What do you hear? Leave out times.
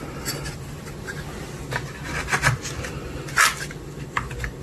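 Hands fitting a Zippo lighter into its plastic-and-card display box.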